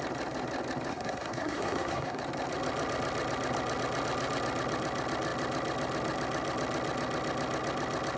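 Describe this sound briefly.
Bernina 590 sewing machine running continuously, stitching dense free-motion embroidery, its speed easing off and picking up now and then.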